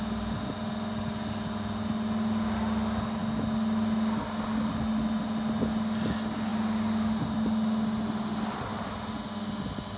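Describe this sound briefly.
Hydraulic oil filter crusher running, a steady hum, as its ram presses a spin-on oil filter flat.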